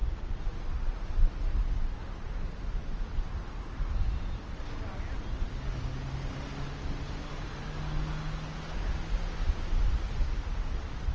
Soundscapes > Urban
Mumbai city - waves and traffic
Recorded this one afternoon in Mumbai, India as the waves crashed the stones on one side, and traffic continued with its rhythm on the other side. I moved my zoom h1n recorder 360 degrees to get in the soundscape of the city surrounded by sea.
ambience, city, field-recording, india, mumbai, people, sea, soundscape, traffic, waterbody